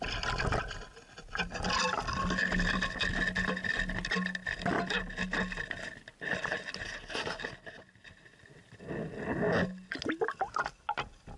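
Close scraping, rubbing and rapid clicking handling noise while a hooked fish is landed, with a low steady hum for a few seconds after the start and again briefly near the end.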